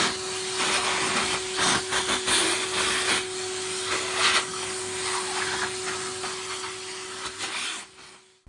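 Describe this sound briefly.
Vacuum cleaner sucking metal drilling chips out of a cast-iron table casting.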